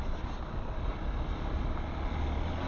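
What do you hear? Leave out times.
Hero XPulse dual-sport motorcycle riding on a rough gravel road: engine running steadily under a heavy rush of wind noise on the microphone.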